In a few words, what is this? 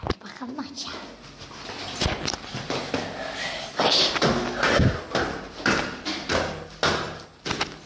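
knock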